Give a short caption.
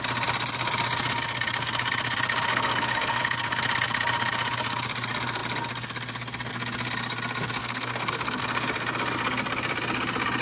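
Electric motor driving a 1959 Meadows Mill 8-inch stone gristmill, running steadily with a constant hum while the millstones grind shelled corn fed in from the shoe.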